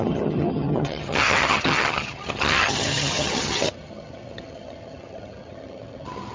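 A run of short, abruptly cut clips: road noise while riding in slow traffic, then tap water running over hands at a sink, then a much quieter stretch.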